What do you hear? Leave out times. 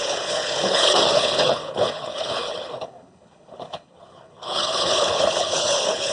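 American Lawn Mower Co. 1304-14 five-blade push reel mower being pushed through grass: its spinning reel whirs as the curved blades cut against the fixed blade.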